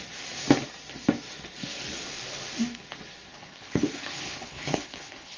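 Large cardboard box being handled and opened: rubbing and scraping of cardboard with several sharp taps and knocks, the loudest about half a second in, then two more around three and a half and four and a half seconds in.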